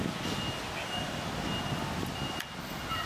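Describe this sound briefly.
Outdoor background noise: an uneven low rumble like distant traffic.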